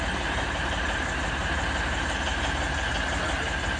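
Steady low rumble of a narrow-gauge diesel locomotive running, heard from inside its cab.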